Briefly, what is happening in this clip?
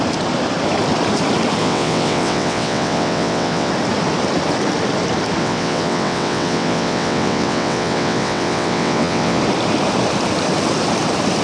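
Small rocky creek rushing steadily over stones, with water pouring through a sluice box set in the flow.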